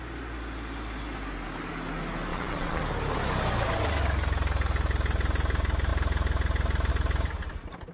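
A low rumble builds up over about four seconds into a loud, fast-pulsing low drone, then cuts off near the end.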